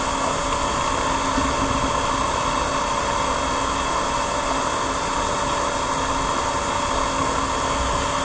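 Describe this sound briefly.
Steady underwater hiss of a flowing stream, heard through a submerged camera, with a faint constant hum and no distinct knocks or clicks.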